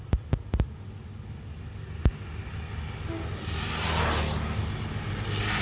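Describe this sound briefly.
Road vehicles passing close by.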